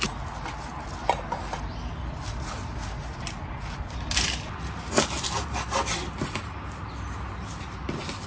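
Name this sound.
scraping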